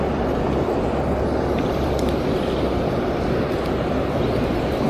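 Steady rush of a fast-flowing, flooded creek: a low, even noise, with a few faint ticks about one and a half seconds in.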